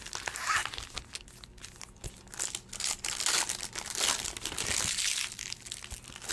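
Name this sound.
foil wrapper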